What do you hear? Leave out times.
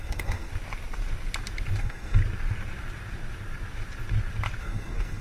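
Wind buffeting the microphone and tyre noise from a Surly bike ridden fast down a dirt singletrack, broken by sharp rattles and knocks from the bike over bumps.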